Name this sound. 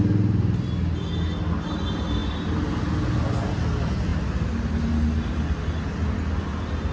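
road traffic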